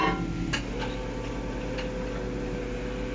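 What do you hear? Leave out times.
Record-changing mechanism of a 1956 Rock-Ola 1454 jukebox returning a 45 to its magazine after play.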